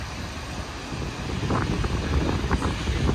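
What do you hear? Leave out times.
Outdoor harbour ambience: wind buffeting the microphone over indistinct background voices.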